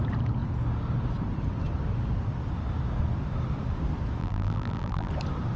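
Steady low rumble of wind buffeting the microphone, with a few faint clicks scattered through it.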